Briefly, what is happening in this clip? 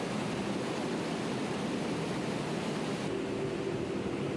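Steady hum of mill machinery.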